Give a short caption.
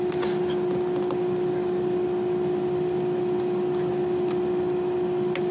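A steady hum, with a few faint clicks of small repair tools against a MacBook Air's metal parts.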